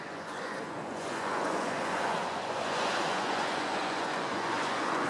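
Steady rushing of wind, swelling about half a second in and then holding.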